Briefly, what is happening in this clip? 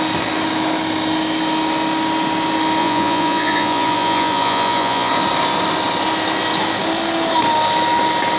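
IHI mini excavator running under load: its engine and hydraulics make a steady whine that shifts pitch a couple of times as the boom and bucket are worked. A few sharp knocks of the bucket against stones and earth come through it.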